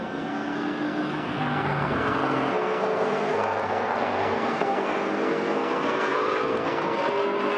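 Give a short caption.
Endurance race cars, hybrid prototypes and GT cars, running hard past trackside. Engine notes climb with acceleration and drop at each gear change, with several cars overlapping.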